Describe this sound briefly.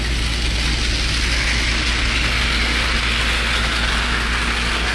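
Bachmann Edward model train locomotive running on its track: a steady whirring running noise from its motor and wheels on the rails, over a constant low hum.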